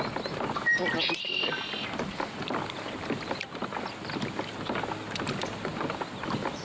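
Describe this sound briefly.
A man laughs briefly, and irregular small clicks and knocks come from a fishing rod and reel being worked in a kayak as a hooked fish is played.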